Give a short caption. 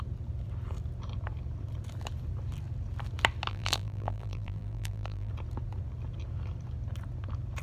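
Close-up eating of a soft cream-filled sponge Swiss roll: moist chewing and mouth sounds, broken by scattered sharp clicks and small clusters of taps, over a steady low hum.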